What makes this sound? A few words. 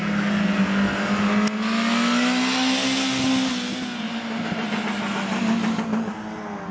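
car engine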